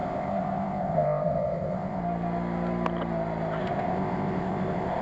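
Off-road buggy's engine running steadily under load as it crawls slowly through deep mud.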